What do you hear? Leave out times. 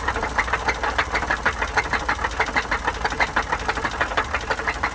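Car engine running with a fast, even knocking from its bottom end: rod knock, typical of damaged crankshaft or connecting-rod bearings. It is heard close up beneath the engine.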